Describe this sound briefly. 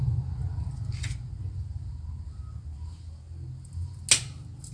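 Bonsai cutters snipping dry deadwood twigs from a santigi bonsai: a handful of sharp clicks.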